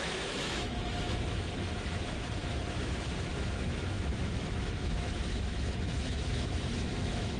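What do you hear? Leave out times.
Water spraying hard onto a car's windshield and roof in an automatic car wash, heard from inside the car, as a bright hiss.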